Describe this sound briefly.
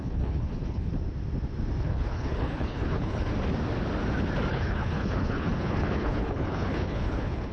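Rental kart engine running hard at racing speed, close to the onboard camera, with heavy wind buffeting on the microphone. The engine sound stays steady, with brief faint whistling tones now and then.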